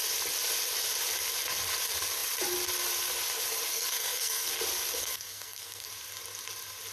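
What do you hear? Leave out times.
Sliced onions sizzling in hot oil in an aluminium pot, stirred with a wooden spoon.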